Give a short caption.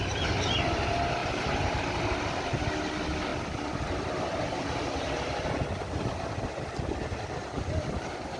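Large coach bus engine running low and steady as the bus drives slowly up the ramp onto a ferry's vehicle deck.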